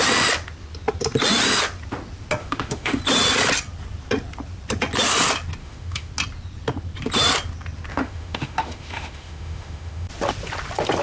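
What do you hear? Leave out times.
Cordless drill spinning in about ten short bursts on the screws of a subwoofer's plastic frame.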